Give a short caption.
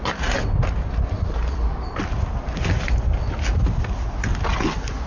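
Footsteps scuffing and crunching on gritty, gravel-strewn tarmac at a slow, irregular walking pace, over a steady low rumble.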